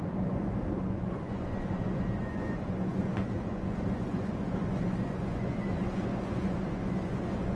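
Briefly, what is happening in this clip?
A ship's engines running with a steady low hum, under wind noise on the open deck.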